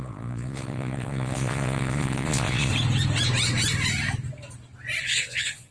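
Caged civet making a low, rapid purring churr that grows louder over the first few seconds and stops about four and a half seconds in. A few short scuffles follow, and a brief high squeak comes near the end.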